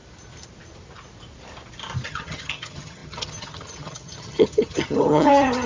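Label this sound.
puppy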